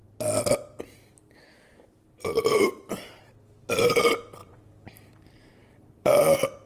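A woman burping loudly four times, each burp under a second long and about two seconds apart; the last is the loudest.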